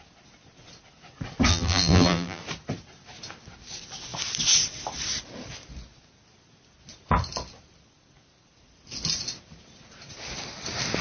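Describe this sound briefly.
Two pet dogs, a husky and a curly-coated white dog, playing.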